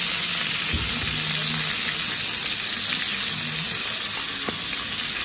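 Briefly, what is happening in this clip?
A freshly served oven-roasted tomahawk steak sizzling steadily as its fat and juices bubble on the plate.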